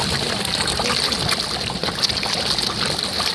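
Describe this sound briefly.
A mass of carp and koi churning at the water's surface as they crowd together to feed: many small splashes and slaps of water in quick, continuous succession.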